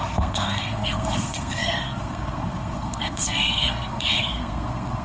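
A person whispering in short, breathy bursts, with a sharp click about half a second in.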